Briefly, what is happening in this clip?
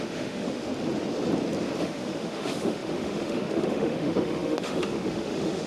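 Strong wind rumbling and buffeting steadily, with a few sharp clicks scattered through it.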